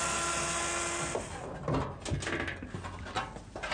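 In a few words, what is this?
power screwdriver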